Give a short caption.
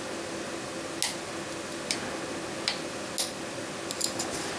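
Sharp, scattered metallic clicks of a hook pick and tension wrench working the special-profile pin tumblers of a Dom IX-6 KG euro cylinder as it is picked open.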